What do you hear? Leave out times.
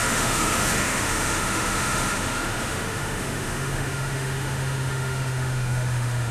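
1984 Bedford 10-ton truck's six-cylinder diesel engine running steadily, heard from inside the cab.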